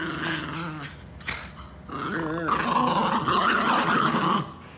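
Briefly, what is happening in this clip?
Two miniature pinschers growling as they play tug-of-war over a rubber ring toy.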